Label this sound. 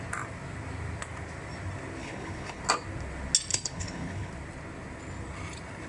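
impact wrench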